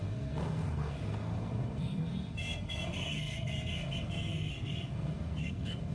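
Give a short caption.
Motorcycle engines running in a steady low rumble as the bikes set off.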